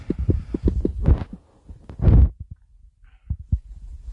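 Irregular dull taps and knocks of fingers typing on a smartphone touchscreen, with a louder bump about two seconds in.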